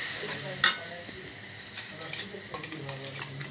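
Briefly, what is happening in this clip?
Masala sizzling in a metal kadai while a metal spatula stirs and scrapes it, with sharp clinks of the spatula against the pan.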